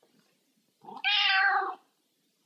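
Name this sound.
cat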